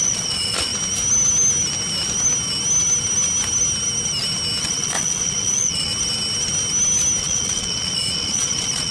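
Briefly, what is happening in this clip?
Stovetop tea kettle whistling at the boil.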